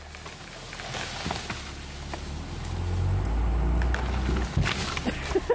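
A large hollow, rotten tree limb tearing away from the trunk under a strap pulled by a truck, with a rustling of leaves and branches as it comes down. About four and a half seconds in it hits the ground with a loud thud, followed by a few smaller snaps and knocks.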